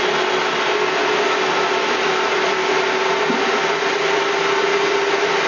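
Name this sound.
pipe threading machine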